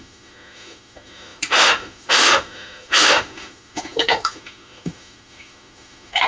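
Three loud, forceful blasts of breath, each under half a second and less than a second apart, about one and a half seconds in. Softer rustling and small clicks follow.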